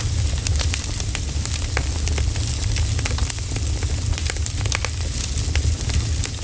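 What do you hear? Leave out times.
Rack of lamb grilling over a wood fire: a steady sizzling hiss with frequent sharp crackles over a low rumble.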